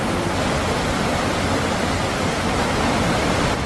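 Heavy rain pouring down, a steady dense rush that turns a little quieter and duller near the end.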